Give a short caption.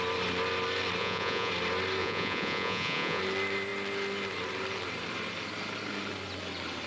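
Motorboat engine running at speed as the boat crosses open water.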